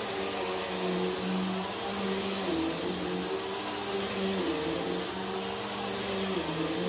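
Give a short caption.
Vacuum cleaner running steadily as it is pushed back and forth over carpet: a constant high whine over the motor's hum.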